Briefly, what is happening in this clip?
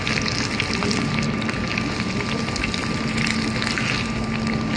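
Breaded chicken cutlet deep-frying in oil at about 170 °C: a steady, dense crackle and sizzle of bubbling oil.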